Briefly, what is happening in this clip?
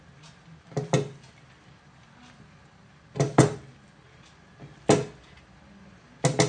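Hands fluffing steamed vermicelli for seffa in a glazed ceramic dish.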